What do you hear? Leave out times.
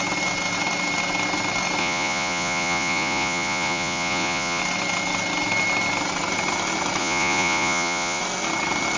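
Electric kitchen mixer grinder running steadily, its blade chopping moringa leaves in a stainless steel jar.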